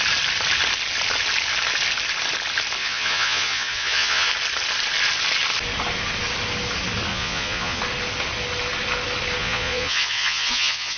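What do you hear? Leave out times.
Bone-in chunks of meat sizzling loudly as they sear in hot fat on a large round steel griddle disc. A steady frying hiss that shifts abruptly in character several times.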